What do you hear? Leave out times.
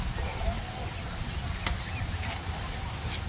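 Crickets chirring steadily in the background.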